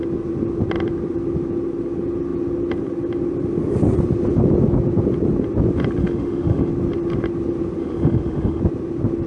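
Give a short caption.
Car engine and road noise heard from inside the cabin, a steady drone whose pitch climbs slowly as the car drives on. Short knocks from bumps in the road come now and then.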